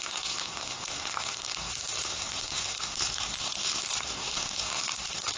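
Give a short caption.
A brush in its packaging being handled: continuous crinkling and crackling of the wrapper, with many small crackles packed close together.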